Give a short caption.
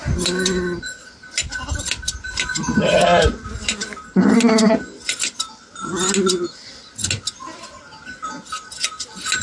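Sheep bleating repeatedly.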